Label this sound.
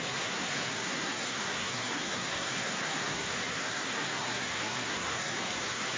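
waterfall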